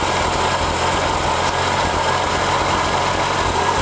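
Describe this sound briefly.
1985 Jeep CJ7 engine on a Weber carburettor idling rough with a miss.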